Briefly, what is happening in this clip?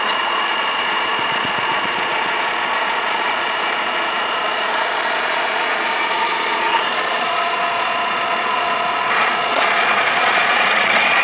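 Milling machine with a face mill taking a 1/16-inch-deep facing cut across an iron vise casting: steady cutting and spindle noise with a held ringing tone. The machinist judged this pass right on the verge of chatter.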